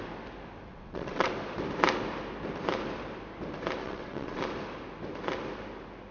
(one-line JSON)
{"title": "Hotel Caruso, Prague, Czech Republic - fireworks", "date": "2011-06-21 21:50:00", "description": "Unexpected distant fireworks, recorded echoing around a large courtyard", "latitude": "50.09", "longitude": "14.42", "altitude": "200", "timezone": "Europe/Prague"}